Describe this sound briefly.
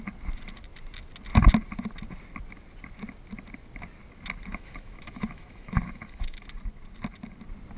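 Irregular scraping, rustling and knocking of a climber's gloved hands, boots and clothing against rock, picked up close by a body-worn camera.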